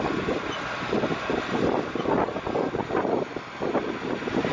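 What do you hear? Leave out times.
Kubota crawler rice combine harvester's diesel engine and machinery running steadily.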